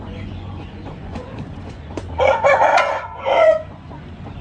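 A rooster crows once, loudly, starting about two and a half seconds in and lasting about a second and a half, over a few faint clinks of a metal spatula in a wok.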